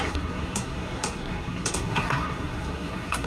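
Computer keyboard and mouse clicks: a sparse, irregular run of single sharp clicks, the loudest right at the start.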